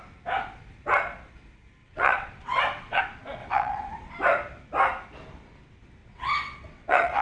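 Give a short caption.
A dog barking over and over, in quick runs of several barks with short pauses between.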